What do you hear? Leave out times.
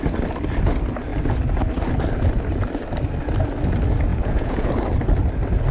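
Wind buffeting an action camera's microphone as a mountain bike rides down a dirt trail, with tyre noise and frequent small knocks and rattles from the bike over rough ground.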